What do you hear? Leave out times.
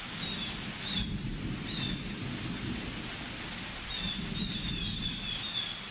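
Thunder rumbling low in two long swells.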